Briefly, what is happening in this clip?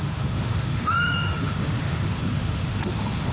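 A bird calling over and over.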